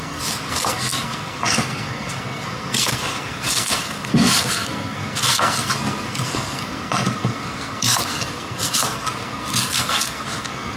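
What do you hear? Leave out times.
Kitchen knife cutting a red onion into chunks on a wooden chopping board.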